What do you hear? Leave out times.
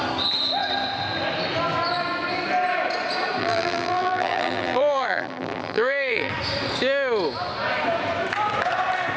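Live sound of an indoor basketball game echoing in a large gym: a ball bouncing on the hardwood court and players' indistinct voices calling out.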